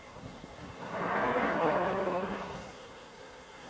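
Steam hissing from the standing steam locomotive 03 1010: a rush of noise that swells about a second in and fades out after about two seconds.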